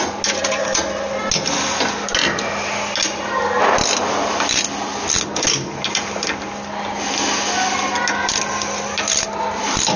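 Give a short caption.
Sharp metallic clinks and clicks, irregular and sometimes in quick runs, from a wrench working the flange bolts of a replaceable-core suction filter-drier shell while the bolts are snugged up. A steady low hum runs underneath.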